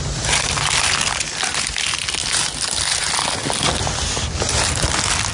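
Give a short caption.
Footsteps through dry leaf litter.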